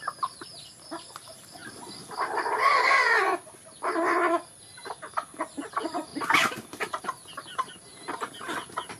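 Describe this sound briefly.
A flock of chickens and roosters clucking as they peck grain off the ground, with many small quick taps and short calls.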